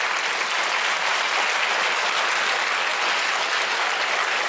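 Audience applauding: many people clapping together, holding steady and even.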